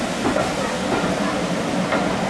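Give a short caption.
Passenger coaches of a steam-hauled train rolling past, their wheels clicking over the rail joints, often in pairs. A hiss of steam fades as the train moves on.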